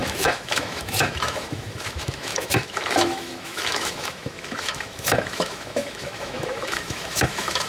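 Kitchen knife chopping a carrot on a thick round wooden chopping board: about half a dozen sharp knocks as the blade cuts through and strikes the wood, irregularly spaced a second or two apart.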